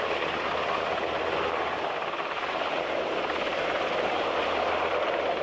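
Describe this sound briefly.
Mitsubishi UH-60J rescue helicopter in flight: the steady noise of its four-blade main rotor and twin turboshaft engines, with no break or change in level.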